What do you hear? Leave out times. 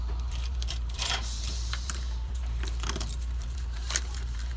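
Light rustling and small clicks of papers and parts being handled.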